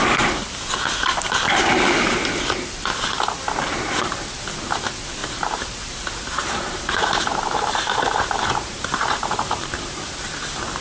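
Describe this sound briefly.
Stiff cardboard game cards (Shadow Hunters vision cards) being fanned and slid through the hands, making faint rustling with a few sharp clicks as cards snap against each other.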